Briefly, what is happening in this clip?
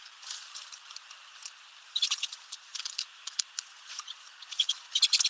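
Small bird pecking and rummaging in sunflower seeds and husks on a feeder tray.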